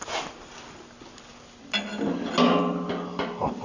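Steel square-tube tank frame knocking and scraping against a steel fuel tank as it is fitted. It starts about halfway through with a few sharp knocks and a faint metallic ring.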